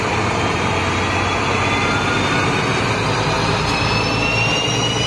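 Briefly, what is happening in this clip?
Two DB class 218 diesel-hydraulic locomotives with MTU 12V 956 TB 11 engines pulling away with an Intercity train, the engines running hard under load.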